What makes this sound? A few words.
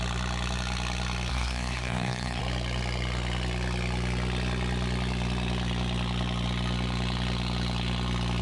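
car engine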